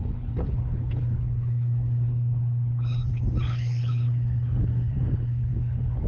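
Outdoor hose faucet turned by hand, its valve giving a brief squeak about halfway through, over a steady low hum.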